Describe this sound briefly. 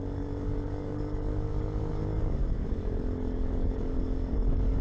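Hawk 250 motorcycle engine accelerating through the gears.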